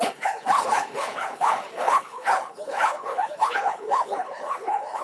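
Many dogs barking and yelping at once, short overlapping barks coming several times a second without a break.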